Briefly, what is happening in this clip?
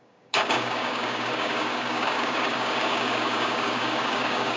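Milling machine running a quarter-inch end mill through a metal plate: a steady motor hum with the hiss and chatter of the cut.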